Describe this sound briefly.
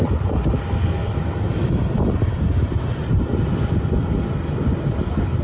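Twin jet engines of a Boeing 737 airliner taxiing at low power.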